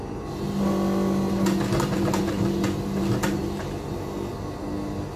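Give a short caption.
Industrial Protex sewing machine stitching through thick bag leather.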